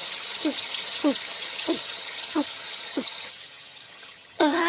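Water gushing from a sink tap while a girl gulps it down, five quick gulps about every 0.6 s, the spray dying away about three and a half seconds in. A loud panting breath follows near the end.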